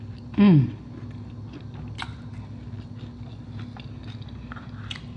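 A person eating a cheeseburger slider with mouth sounds of chewing and small lip clicks, and a short falling "mmm" of enjoyment about half a second in, the loudest sound.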